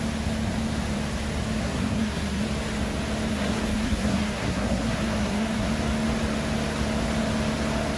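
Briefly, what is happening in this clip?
Tow boat's engine running steadily at constant speed: a continuous hum over low rumble and a steady rushing noise.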